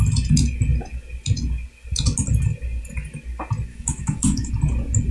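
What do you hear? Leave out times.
Typing on a computer keyboard: quick, irregular key clicks.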